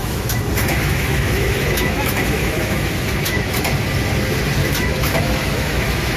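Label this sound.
knitting machine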